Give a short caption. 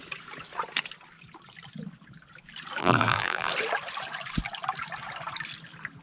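Seawater trickling and lapping among shore rocks, with a few sharp clicks as a spiny sea urchin's shell is cracked open by hand.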